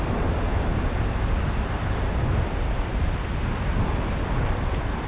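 Strong wind buffeting the microphone, a steady loud rumble, mixed with surf washing up on the beach.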